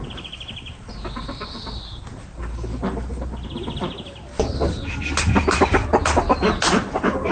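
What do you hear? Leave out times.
Domestic chickens, hens with a rooster, clucking in a farmyard.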